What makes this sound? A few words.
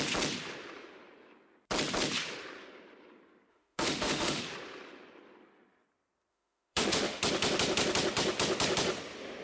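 rifle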